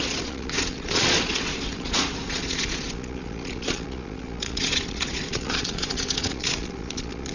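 Newspaper wrapping and small plastic plant bags rustling and crinkling in irregular bursts as aquarium plants are unwrapped by hand.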